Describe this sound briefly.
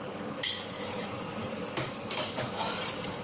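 A metal slotted spoon clinks against a stainless steel saucepan several times as boiled edamame pods are scooped out.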